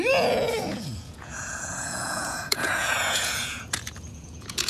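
A person's voice imitating a dinosaur: a roar that rises then falls in pitch over about a second, followed by two long breathy hisses.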